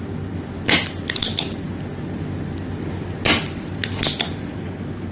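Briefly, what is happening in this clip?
Spring-loaded desoldering pump (solder sucker) being fired and re-cocked while clearing solder from an IC's pins.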